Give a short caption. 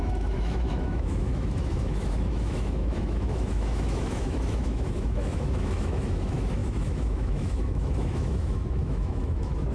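MF88 Paris Métro train running.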